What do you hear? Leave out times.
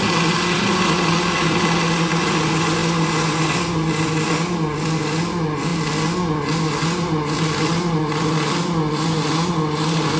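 Robotic arc welding on steel.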